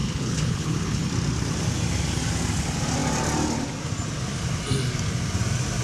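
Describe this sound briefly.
Street traffic with motorbikes, heard from a moving cyclo, over a steady low rumble of road and wind noise.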